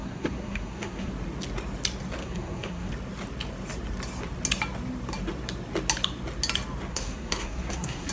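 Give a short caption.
Close-up eating of instant noodle soup: noodles slurped and chewed with wet mouth smacks, and wooden chopsticks and a spoon clicking against an enamel pan as the noodles are stirred and picked up.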